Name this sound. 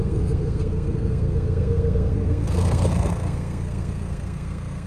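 car exhaust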